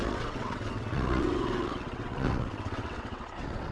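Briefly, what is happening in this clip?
Dirt bike engine revving up and down under load as the bike works over rock.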